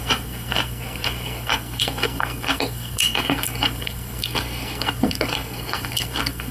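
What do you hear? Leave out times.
Close-miked chewing of fried food, a string of irregular wet mouth clicks and smacks.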